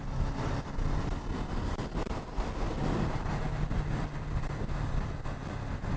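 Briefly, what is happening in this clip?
Kawasaki Z650 parallel-twin motorcycle under way.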